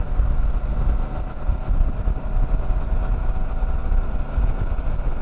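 Royal Enfield Super Meteor 650's 648 cc parallel-twin engine running at a steady cruising speed, with wind rushing over the microphone.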